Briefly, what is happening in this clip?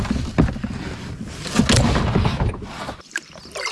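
Knocks and thumps of a person climbing from a wooden dock into a kayak and settling into the seat.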